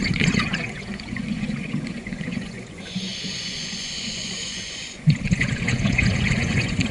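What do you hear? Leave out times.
Scuba diver's breathing through a regulator, heard underwater: long bubbling exhalations alternating with short hissing inhalations. There are four exhalations and three inhalations, all faint.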